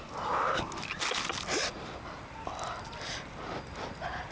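A fire-charred cassava root being broken open and peeled by hand. The burnt skin gives a run of sharp crackles and snaps about a second in, followed by quieter handling and eating sounds.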